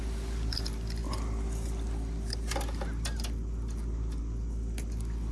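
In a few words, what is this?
clicks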